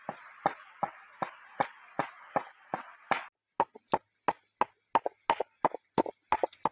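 Pestle pounding red chillies into a paste in a stone mortar: steady, even knocks, about three a second.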